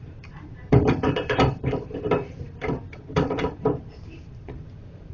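Metal pliers clicking and scraping on a faucet's packing nut as they are set on it and turned to tighten it, in several short rattling bursts from about one to four seconds in.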